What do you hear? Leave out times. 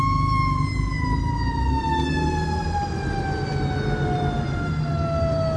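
Federal Q mechanical siren on a fire truck, heard from inside the cab.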